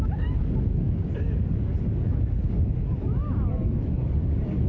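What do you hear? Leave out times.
Wind rumbling steadily on the microphone, with faint voices talking at times.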